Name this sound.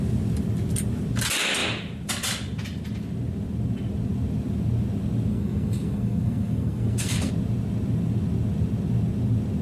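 rifle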